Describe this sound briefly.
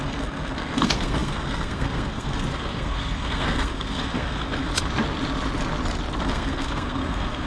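Wind buffeting the microphone of a camera moving along a dirt trail: a steady rumbling rush, with the crunch of the trail surface and a few sharp clicks and knocks scattered through.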